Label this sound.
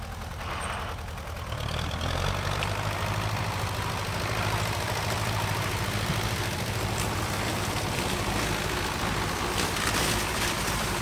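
tractor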